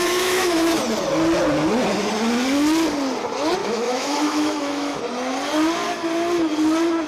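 A drift car's engine held high in the revs through a long slide, the pitch dipping sharply twice and climbing back as the throttle is worked, over the screech and hiss of the rear tyres.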